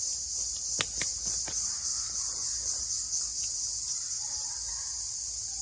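Steady, shrill chorus of insects such as crickets, with a few sharp clicks between one and two seconds in.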